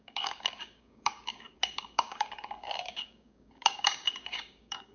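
Metal spoon scraping and clinking against the inside of a cut-glass mason jar while digging out thick frothed cream, in five or so short runs of scrapes and taps with brief pauses between, some with a light glassy ring.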